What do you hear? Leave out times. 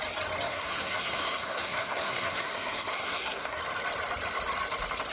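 Go-kart engine running at track speed, a steady drone from onboard footage.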